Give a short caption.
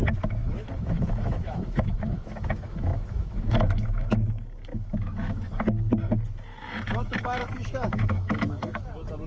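Wind buffeting a microphone mounted on a hang glider, a steady low rumble, with frequent short knocks and clatter from the glider's frame as the crew shift on the launch ramp, and some muffled voices.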